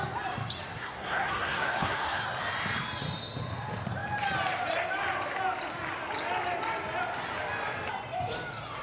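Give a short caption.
Basketball dribbled on a hardwood gym floor during play, amid the voices of players and spectators.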